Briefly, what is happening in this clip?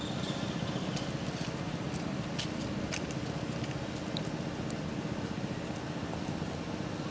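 Steady outdoor background rumble, like distant traffic or wind, with a few faint ticks scattered through it. No monkey cries stand out.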